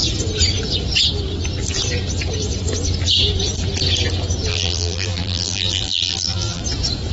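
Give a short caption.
Sparrows chirping.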